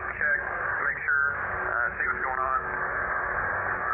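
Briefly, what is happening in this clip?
Voices over a two-way radio, thin and hissy, with a steady hiss underneath the talk.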